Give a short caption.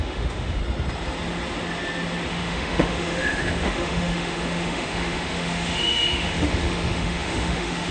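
An R211A subway train pulls into the station on the far track, its wheels rumbling and clicking over the rail joints, growing louder as it nears.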